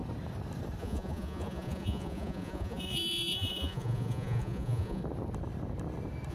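City street traffic, a steady rumble of engines and road noise. A vehicle horn honks once, briefly, about three seconds in.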